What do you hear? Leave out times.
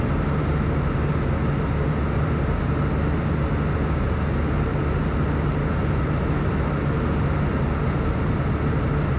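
Airbus A320 cabin noise in flight: a steady, deep jet-engine drone under an even rush of air.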